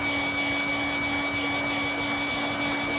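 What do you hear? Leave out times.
Hot-air blower running steadily with a constant hum and a high whine over the rush of air.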